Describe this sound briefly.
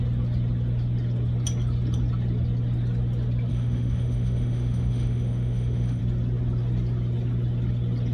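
Saltwater aquarium's pumps and powerheads humming steadily, with water trickling and bubbling at the surface. A few sharp clicks or small splashes stand out.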